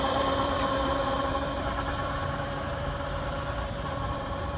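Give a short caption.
Razor Dune Buggy's electric motor, a 24-volt 400-watt Currie motor overvolted to 36 volts, whining up in pitch as the buggy pulls away.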